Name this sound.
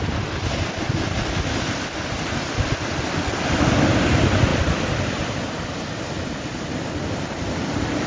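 ocean waves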